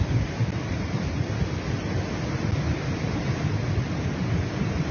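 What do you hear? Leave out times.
Steady rush of a flooded, muddy creek in torrent, with heavy rain falling.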